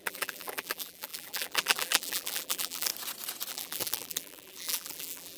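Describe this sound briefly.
Plastic nut of a PVC bulkhead fitting being screwed on by hand: a faint run of quick scratching and crinkling clicks as the plastic threads and washer turn against the trough wall.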